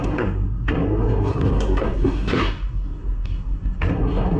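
A window and its fittings being handled: a series of light clicks and knocks, with a short sliding rustle about two and a half seconds in.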